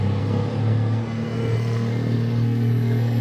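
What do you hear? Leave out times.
Antique Case tractor engine pulling a weight-transfer sled under heavy load.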